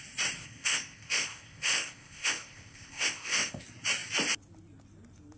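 A cat pressing its front paws in turn into a crumpled sheet of paper: rhythmic crinkling, about two crackles a second, that stops suddenly about four and a half seconds in.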